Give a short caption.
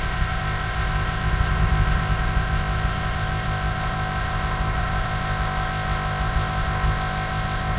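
Steady electrical hiss with a constant hum made of several fixed tones, the noise floor of the recording chain.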